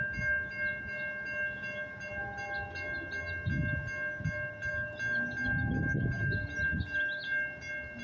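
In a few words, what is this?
crossing bell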